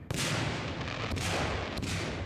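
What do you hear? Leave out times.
Aerial firework shells bursting.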